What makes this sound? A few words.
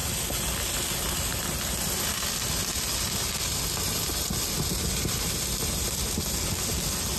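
sizzling meat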